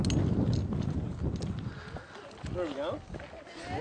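Footsteps of several people walking on a gravel road, with faint distant voices about three seconds in.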